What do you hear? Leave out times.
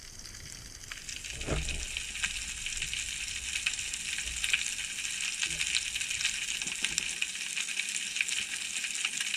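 Underwater ambience picked up through a diving camera: a steady hiss of the sea.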